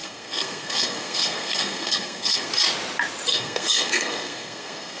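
Metal knife blade spreading and scraping filler into a damaged spot on a painted wooden chair part: about a dozen short scraping strokes, the loudest about three and a half seconds in, stopping shortly before the end.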